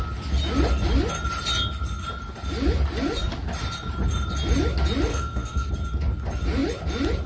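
Household objects clinking and rattling during earthquake shaking, over a low rumble. A pair of short rising squeaks repeats about every two seconds, and a steady high tone runs underneath.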